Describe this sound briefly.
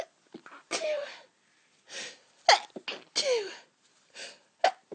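A woman sneezing over and over in a hayfever sneezing fit: about seven hard sneezes, each with a short drawn-in 'ah' before the burst, separated by brief silent pauses.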